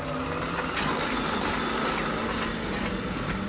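Electric water pump motor running just after being switched on. A steady hum with a whir that builds about half a second in.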